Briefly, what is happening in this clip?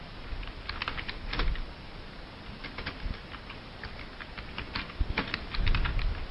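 Typing on a computer keyboard: faint, irregular key clicks in short bursts separated by pauses.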